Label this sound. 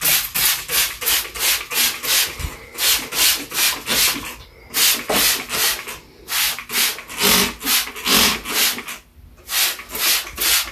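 spray bottle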